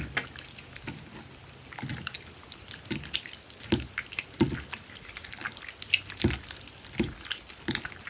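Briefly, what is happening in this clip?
Clear slime being squeezed and kneaded by hand in a glass bowl, making faint wet clicks and pops.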